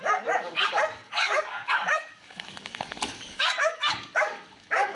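Belgian Malinois giving repeated yips and whines with arching pitch, with a short run of light clicks about halfway through.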